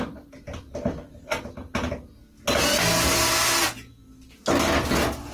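Parkside drill-driver running briefly to back a screw out of an electric heater's casing, between light clicks and knocks of handling. Near the end the metal heater housing is shifted on the bench with a louder scraping rattle.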